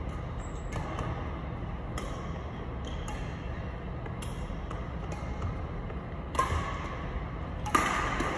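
Badminton rackets striking a shuttlecock in a rally: sharp, echoing hits every second or two, the two loudest near the end, over a steady low background hum.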